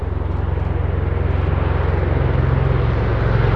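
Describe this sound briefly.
Low-flying military helicopter, its rotor and engine sound growing steadily louder as it comes closer.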